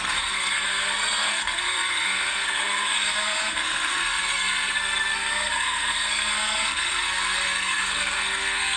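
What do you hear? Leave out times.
Race car's V6 engine running, heard from inside the stripped cockpit.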